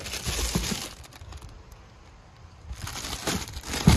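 Crinkling of clear plastic packaging and rustling of items as they are handled in a box, in two spells, the second starting about two and a half seconds in, with a few soft knocks.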